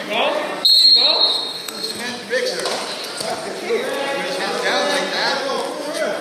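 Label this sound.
whistle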